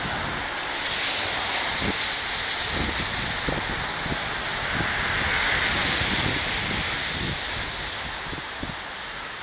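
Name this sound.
road traffic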